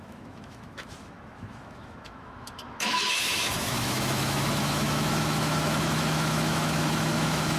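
The 1967 Ford Thunderbird's 390 cubic-inch V8 with dual exhaust is started. After a few light clicks, the starter cranks briefly about two and a half seconds in, the engine catches, and it settles into a steady idle.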